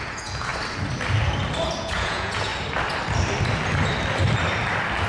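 Basketball game in a sports hall: the ball bouncing on the court amid indistinct shouts and chatter from players and spectators, with short squeaks scattered through.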